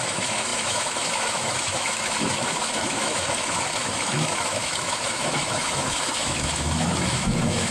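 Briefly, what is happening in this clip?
Steady gush of water pouring from a fish-transport truck's tank outlet and splashing into a lake as fish are released.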